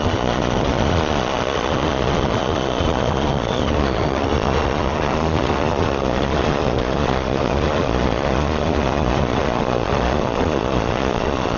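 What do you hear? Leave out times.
Loud, steady wind rush on the microphone of a motorcycle being ridden at road speed, with the bike's engine running underneath it.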